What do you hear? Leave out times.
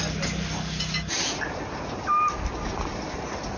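Spoons and forks clinking against plates during a meal.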